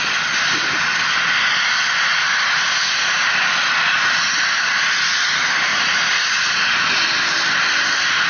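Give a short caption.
Cessna Citation Bravo's twin turbofan engines running at low power, a loud steady whine with rushing hiss as the business jet rolls slowly on the runway.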